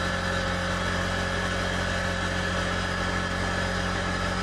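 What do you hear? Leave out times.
An engine running steadily at idle, a constant low hum that does not change in pitch or level.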